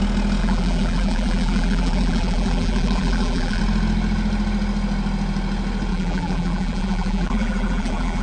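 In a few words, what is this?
bulldozer engine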